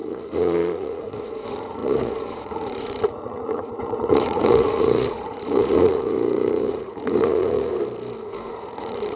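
ATV engine running under changing throttle, its revs rising and falling again and again, with a single sharp knock about three seconds in.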